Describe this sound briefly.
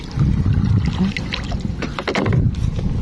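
Small wooden canoe being paddled: paddle strokes and water lapping at the hull over a steady low rumble.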